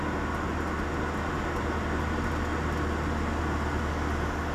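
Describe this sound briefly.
Lotus Elise driving at road speed, heard from inside its cabin: a steady engine drone under road and wind noise.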